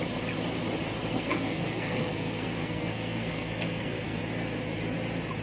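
Heavy diesel engine running steadily at an even speed, a constant low drone.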